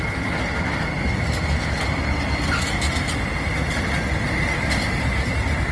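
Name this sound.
freight train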